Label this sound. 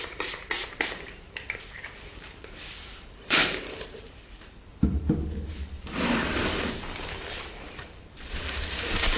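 spray bottle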